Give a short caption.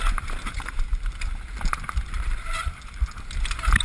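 Downhill mountain bike ridden fast over a dirt trail, heard from an on-bike camera: a steady rumble of wind buffeting the microphone and tyres on dirt.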